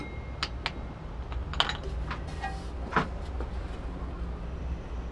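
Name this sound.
metal can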